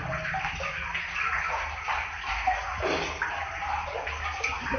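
A person in waders wading through shallow water along a flooded mine adit, the water sloshing and swishing with each step.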